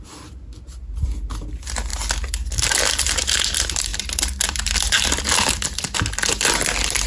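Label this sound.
card pack wrapper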